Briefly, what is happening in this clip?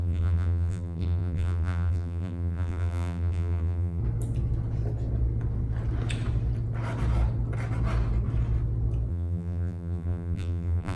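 Close-up eating sounds: chewing of noodles, with scattered sharp clicks of chopsticks against a bowl, over a steady low hum.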